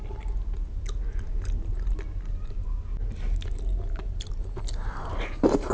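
Close-miked chewing and wet mouth noises of a person eating soft rice and curry by hand. A louder mouthful is taken about five seconds in.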